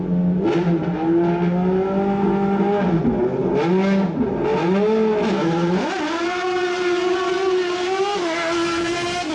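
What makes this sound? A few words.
race car engine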